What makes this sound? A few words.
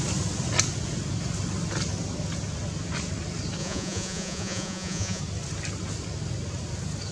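engine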